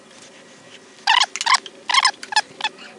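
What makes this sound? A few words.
milling machine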